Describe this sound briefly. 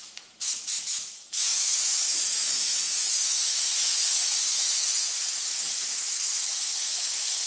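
Compressed-air paint spray gun with a 1.8 mm nozzle hissing as it sprays epoxy primer onto a car door.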